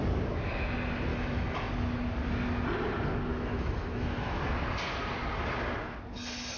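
Freight wagon wheels rolling slowly over rails, a steady rumble with thin squealing tones. A little after six seconds the sound dips briefly and changes to a brighter hiss.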